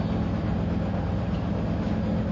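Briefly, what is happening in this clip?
Steady mechanical hum of milking-parlor machinery, with a few faint clicks and knocks.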